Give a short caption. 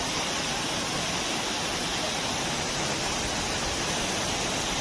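A waterfall pouring down: a steady, loud rush of water noise.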